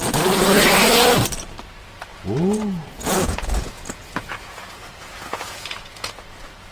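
A tent door zipper pulled open in one long rasp, then a second shorter scraping burst and a few light clicks. A short rising-and-falling tone sounds about two seconds in.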